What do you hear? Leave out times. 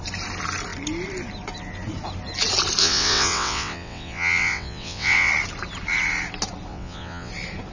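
Milky white liquid poured in a thin stream from a steel pot into a steel bowl, splashing loudly in three spells of pouring.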